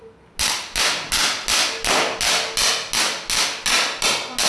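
Twelve electric fireworks igniters wired to a 24-cue firing receiver going off one after another, a sharp crack about every third of a second, each with a short decaying tail: channels 1 to 12 firing in sequence. A faint short beep comes just before the first crack.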